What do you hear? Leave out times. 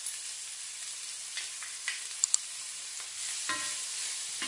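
Chopped onion and garlic sizzling in olive oil in an enamelled casserole, stirred with a silicone spatula: a steady high frying hiss with a few sharp clicks and short scrapes against the pan.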